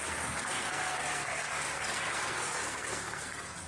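Audience applauding, the clapping fading toward the end.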